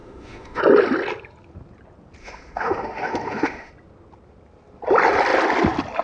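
Shallow pond water splashing and sloshing as a person wades and gropes with his hands at the bank, in four short bursts, the loudest a little past halfway.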